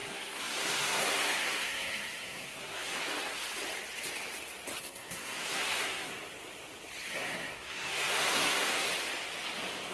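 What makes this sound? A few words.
waves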